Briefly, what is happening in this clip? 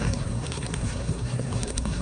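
A cat chewing raw fish: irregular wet clicks and crunches of its teeth on the flesh and bones.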